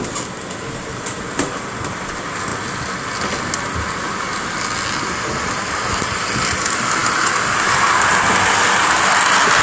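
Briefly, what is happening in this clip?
HO scale model train running on its track: a steady hissing rumble of wheels on rail and the locomotive's motor, with scattered clicks.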